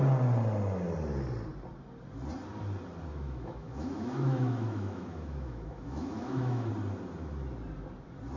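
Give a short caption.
Perodua Kelisa engine revved over and over through an aftermarket valved performance exhaust.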